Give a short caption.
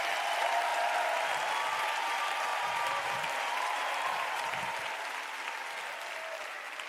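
Studio audience applauding.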